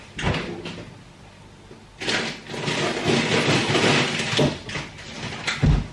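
A freezer being opened and rummaged in: a knock, then rustling and clattering of frozen packets, and a heavy thump near the end.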